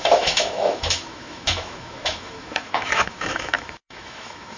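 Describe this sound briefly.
Knocks and rustles of a person getting up from a desk chair and moving off.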